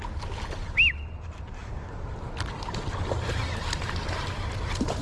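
Low, steady wind rumble on the camera microphone, with one short high whistle that rises and falls about a second in.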